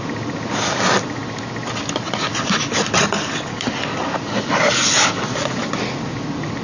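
Handling noise from a book-style card coin folder being turned over in the hands. Card slides and rubs against fingers in two short swishes, about half a second in and again about four and a half seconds in, with a run of small clicks and taps between them.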